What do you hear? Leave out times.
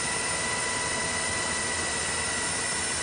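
Helicopter turbine and rotor noise, a steady drone with a high whine held on several steady tones.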